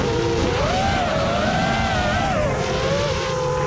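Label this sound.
quadcopter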